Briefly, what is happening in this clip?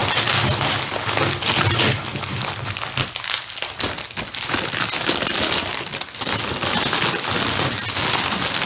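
A small plastic bag crinkling and rustling as it is handled and filled with loose diamond-painting drills.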